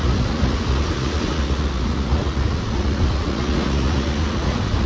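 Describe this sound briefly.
Alstom-built R160 subway train moving along the platform of an underground station: a loud, steady rumble of its wheels on the rails, with faint steady tones under it.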